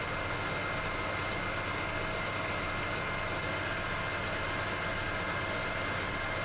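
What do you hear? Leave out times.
Metal lathe running steadily at speed with a four-jaw chuck spinning, the spindle and gearing giving a steady drone with a high whine over it.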